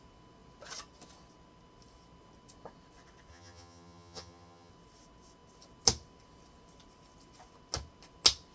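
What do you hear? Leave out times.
Trading cards being handled by hand: scattered sharp clicks and taps as cards are flicked and set down.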